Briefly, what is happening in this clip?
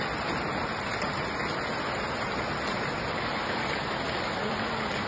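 Heavy rain mixed with hail pelting the ground, a dense steady hiss with faint ticks of hailstones.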